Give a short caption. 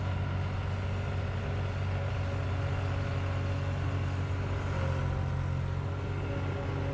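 Vehicle engine working under heavy load, pulling a trailer of eight heavy hay bales out of a steep hill.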